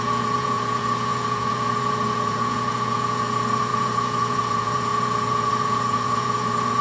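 Soft-bearing vertical balancing machine running steadily at 718 RPM on its reference run: an even electric hum with a few held tones that does not change.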